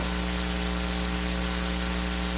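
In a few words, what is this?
mains hum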